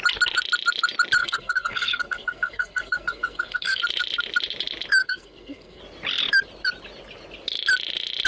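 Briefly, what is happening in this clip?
A crake calling: runs of short, rapidly repeated notes at one pitch, with slower single notes between them, alternating with bursts of higher, buzzy chirping.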